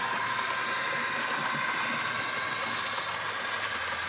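Model railway freight train rolling past on the layout: a steady whir of the small electric motor and wheels running on the track, with light clicks from the wheels in the second half.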